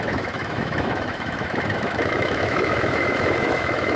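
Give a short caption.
Diesel engines of a JCB 3DX backhoe loader and an Eicher tractor running steadily at idle.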